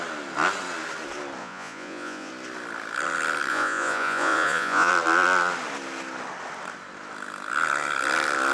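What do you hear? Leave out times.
Motocross bike engine, recorded from the rider's own bike, revving up and falling back again and again as it accelerates and shifts along the track.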